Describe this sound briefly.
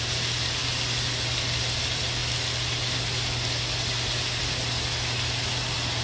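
Chicken skewers sizzling steadily on a grill pan, over a steady low hum.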